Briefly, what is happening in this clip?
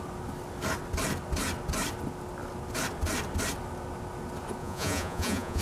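Carbon motor brush scrubbed on a Scotch-Brite pad wet with brake cleaner: short scraping strokes in several quick bursts. The brush is being cleaned of gum, not ground down.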